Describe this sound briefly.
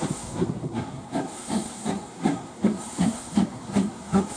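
Steam locomotive working, most likely GWR Castle class 4-6-0 No. 4079 'Pendennis Castle' with its four cylinders.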